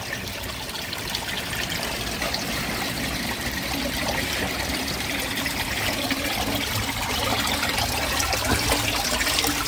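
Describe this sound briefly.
Small waterfall trickling over sandstone into shallow rock pools, a steady trickle.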